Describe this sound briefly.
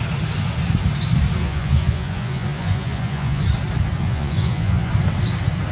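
Outdoor ambience.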